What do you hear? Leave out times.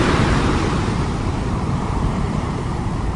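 Ocean surf breaking and washing toward the shore.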